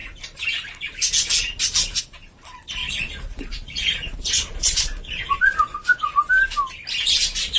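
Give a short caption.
Budgerigars and a cockatiel in an aviary chattering and squawking in short, harsh bursts, with wings fluttering as the budgies fly about.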